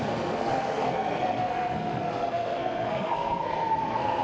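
A 10-car BART train pulling into the platform and slowing, with the steady running noise of its wheels on the rails. Over it is a whine that falls slowly in pitch. A second, higher whine joins about three seconds in and also falls.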